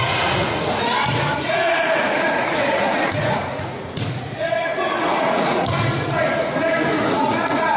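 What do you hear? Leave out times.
Repeated thuds of feet and bodies striking tatami mats during an aikido bout.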